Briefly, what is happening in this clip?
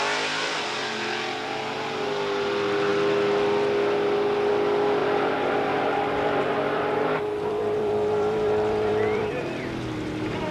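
Drag-racing doorslammer V8 engines revving hard in rising and falling sweeps.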